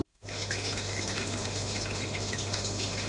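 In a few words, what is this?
water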